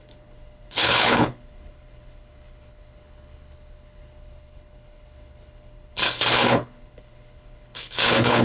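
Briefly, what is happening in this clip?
Microwave-oven transformer's high-voltage secondary (about 2000 V) drawing electric arcs through the air to a hand-held electrode.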